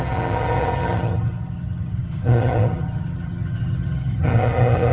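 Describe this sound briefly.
Canadian Pacific GE ES44AC diesel locomotive passing a grade crossing, its engine rumbling low while the air horn sounds the standard crossing signal: long, long, short, long.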